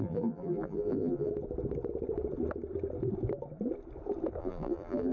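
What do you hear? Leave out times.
Muffled sound from a camera held under water while snorkelling: low rumbling and bubbling, with scattered clicks and crackles throughout.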